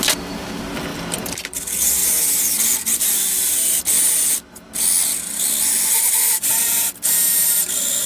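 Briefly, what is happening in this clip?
Small plastic and metal parts clicking and knocking as an RC crawler chassis is put together by hand.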